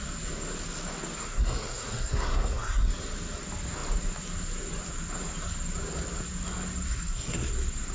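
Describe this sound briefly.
Steady, high-pitched drone of insects.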